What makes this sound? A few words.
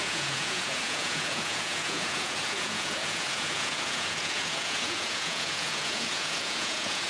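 model train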